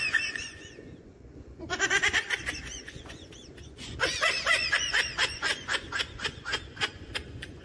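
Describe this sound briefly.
A gull calling in laughing series of quick, arched, high notes.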